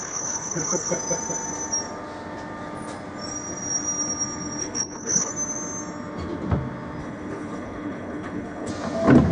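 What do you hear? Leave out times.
London Underground 1996 Tube Stock train slowing along a platform, heard from inside the carriage.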